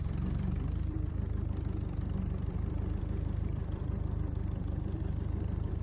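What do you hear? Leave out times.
1938 Farmall F20's four-cylinder engine running steadily under throttle as the tractor is driven.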